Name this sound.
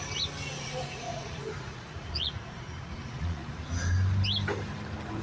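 bird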